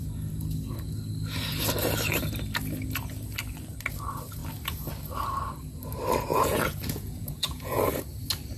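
Close-up eating of cooked snails: wet sucking at the shells and chewing, with many sharp clicks. Two longer sucking sounds come in the second half.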